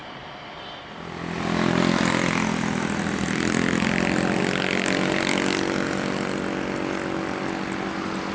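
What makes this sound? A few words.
jet engine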